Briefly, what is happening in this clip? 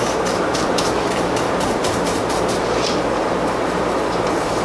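Sheet of gold leaf foil crinkling under fingertips as it is pressed and smoothed flat.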